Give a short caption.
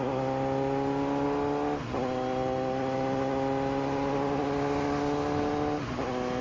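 Kawasaki Z900's inline-four engine accelerating under the rider: a long pull rising slowly in pitch.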